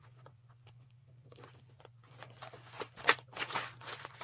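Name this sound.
fabric handling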